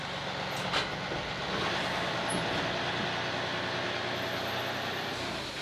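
An engine running steadily at low speed, with one sharp knock about a second in.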